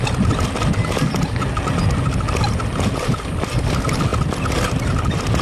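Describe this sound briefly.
Wind buffeting the microphone and tyre noise of a road bike rolling over rough concrete, with irregular knocks and rattles as it runs over bumps and cracks.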